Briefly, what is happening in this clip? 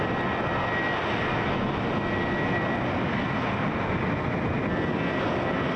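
Jet airliner engines running loud.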